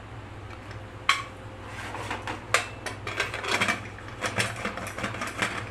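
Metal pressure cooker lid being put on and locked shut. A sharp metal clank comes about a second in, then a few seconds of scraping and clattering as the lid is worked into place.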